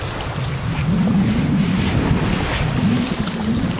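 A small wave washing up over wet sand at the water's edge, with heavy wind noise on the microphone; the sound swells about a second in.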